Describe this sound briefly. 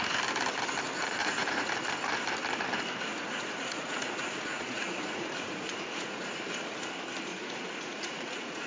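Model railway trains running on the layout track: a steady mechanical running noise with a rapid clatter of wheels clicking over the rail joints.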